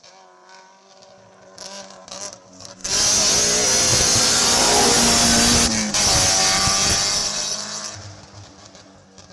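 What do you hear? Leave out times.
Rally cars racing past one after another on a tarmac special stage, engines revving hard with the pitch rising and falling through the gears.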